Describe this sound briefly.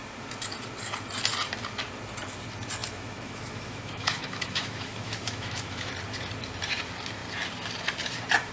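Paper strips and cardboard being handled and wrapped.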